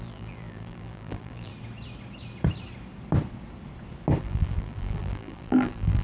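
Three sharp knocks, each a little over half a second to a second apart, then a run of dull low thumps and scraping, from work at the base of a wooden fence post being set in the ground.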